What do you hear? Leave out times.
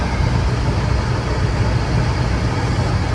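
Steady low rumble of a car driving at highway speed, heard from inside the cabin: engine at about 2,000 rpm mixed with tyre and road noise.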